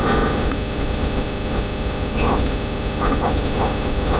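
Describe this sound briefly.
A few faint, scattered computer mouse clicks over a low, steady hum.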